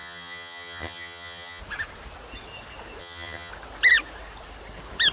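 European bee-eaters calling: a few short calls that rise and fall in pitch, faint at first, with the two loudest about four seconds in and just before the end.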